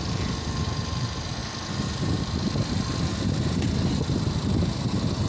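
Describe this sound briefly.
Motorbike engine running while riding, with wind buffeting the microphone.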